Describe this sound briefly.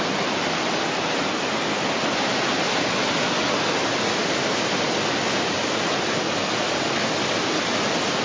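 Whitewater river rapids rushing steadily.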